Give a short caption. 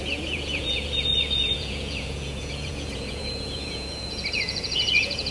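Songbirds singing.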